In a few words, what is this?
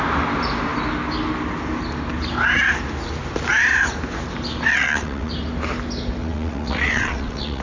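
cat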